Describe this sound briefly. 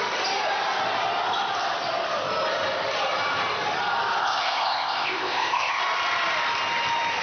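Basketball being dribbled on a gym's hardwood floor, with steady crowd chatter and shouts from players and spectators.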